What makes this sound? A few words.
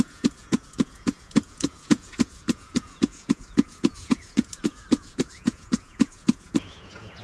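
knocking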